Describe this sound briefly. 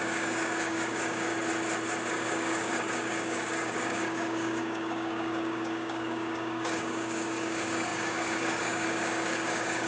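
A few clicks and knocks as a lathe tool is adjusted in its tool post.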